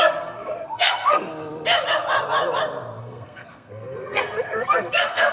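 Dog barking and yipping in several short bursts.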